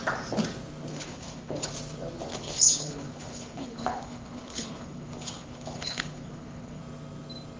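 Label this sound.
applause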